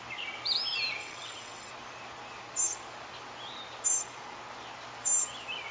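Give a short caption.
Mockingbird singing.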